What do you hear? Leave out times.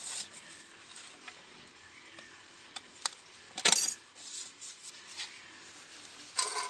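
Hand-lever sheet-metal notching shear cutting the corners of a thin sheet-metal blank.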